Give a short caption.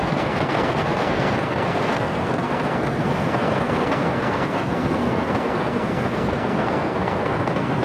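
Steady rush of wind on the microphone of a moving motorcycle at road speed, mixed with road noise.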